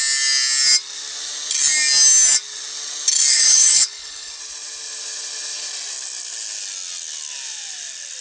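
A Makita cordless angle grinder with an abrasive disc is sharpening a steel lawn mower blade. It makes three short, loud grinding passes, each about a second long, in the first four seconds, and the motor runs freely between them. Near the end the motor winds down, its pitch falling.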